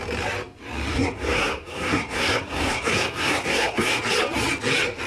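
Brass-backed hand back saw cutting through a wooden hammer handle held in a vise, in quick, even rasping strokes at about three a second.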